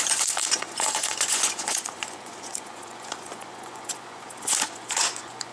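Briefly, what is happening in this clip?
Thin plastic parts bags crinkling as they are handled and torn open by hand.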